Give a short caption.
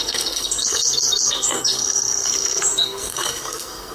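A dog splashing in a shallow plastic tub of water, pawing and snapping at it: irregular splashes and dribbles of water.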